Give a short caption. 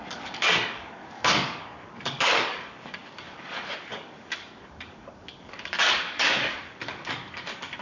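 House-wrap seam tape being pulled off the roll in short, noisy strips and rubbed down by hand, about a dozen pulls spread unevenly with quieter gaps between.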